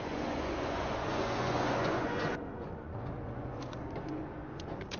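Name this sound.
telephone keypad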